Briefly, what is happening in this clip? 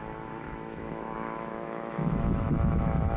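Engine and propeller of a 116-inch Skywing NG RC aerobatic plane running in flight.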